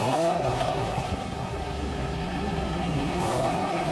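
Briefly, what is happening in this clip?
Hot rod engine running at idle and revved several times, its pitch sliding up and back down with each rev.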